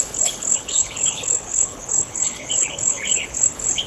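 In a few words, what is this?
insects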